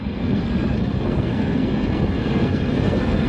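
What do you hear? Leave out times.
Container wagons of an intermodal freight train rolling past at speed.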